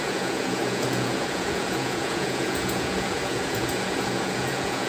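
Steady fan noise with a low hum, with a few faint clicks in the second half.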